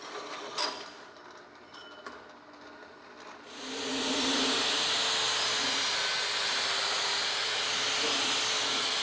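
A drill-driven hole saw grinds faintly and slowly through steel tube. About three and a half seconds in, an electric angle grinder spins up and runs steadily with a hiss and a held whine, its disc scouring rust off the steel square tube.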